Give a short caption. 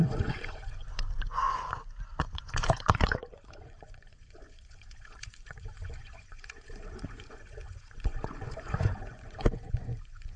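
Seawater splashing, trickling and dripping as a fishing net is hauled aboard a small boat, with scattered knocks and splashes.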